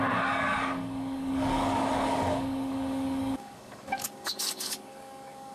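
CNC machining centre running: a steady spindle hum with two swells of hiss, cutting off abruptly about three and a half seconds in, followed by a quick run of sharp clicks and clanks.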